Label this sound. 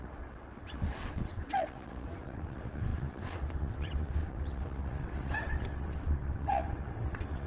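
bird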